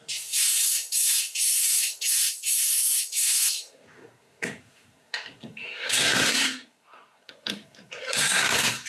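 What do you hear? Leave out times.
Hand and power tool work: a run of quick, high-pitched scraping strokes.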